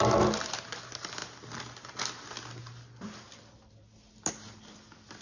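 A brief crinkling rustle, then faint scattered taps and rustles and one sharp click about four seconds in, as small acrylic paint tubes are handled.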